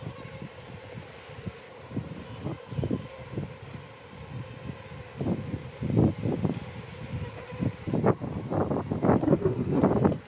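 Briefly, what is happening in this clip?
Honey bees buzzing around an open hive: a steady hum, with single bees wavering close past the microphone now and then.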